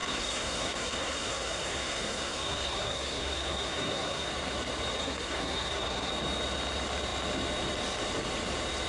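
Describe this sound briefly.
Steam locomotive standing still, hissing steadily as steam escapes around its front end, with a thin high tone and a low steady hum underneath.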